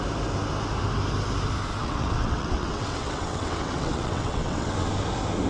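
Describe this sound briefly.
Self-serve car wash pressure wand spraying water onto a pickup truck's bodywork: a steady loud hiss of spray with a low pump hum underneath.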